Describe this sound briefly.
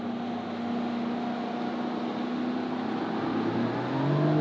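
Bass boat's large outboard motor running under way.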